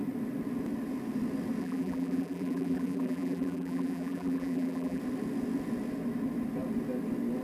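Steady low mechanical drone, unchanging throughout.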